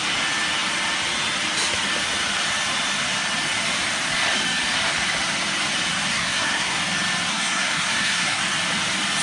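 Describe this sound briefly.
iRobot Roomba 880 robot vacuum running steadily: its suction motor and brushes make a continuous hum, with a faint steady high whine above it.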